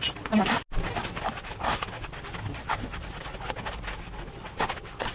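Flat metal spatula stirring and pressing thick rice-flour batter cooking in a metal pot: soft squelching of the batter with irregular scrapes and taps of the spatula on the pot, as the lumps that form on heating are worked smooth.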